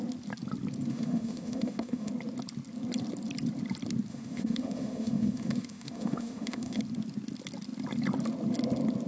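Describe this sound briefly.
Muffled underwater water noise as heard by a submerged camera: a steady low rumble of moving water, rising and falling, with scattered sharp clicks.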